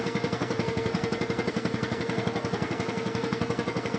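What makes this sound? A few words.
tractor engine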